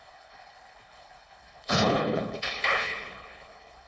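A door opening with a sudden loud rush of sound about halfway through that dies away within about a second, cut by two more abrupt onsets in quick succession.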